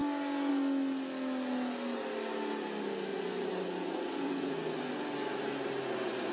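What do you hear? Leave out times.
Kawasaki KZ1300's liquid-cooled inline-six engine running in gear on a chassis dyno.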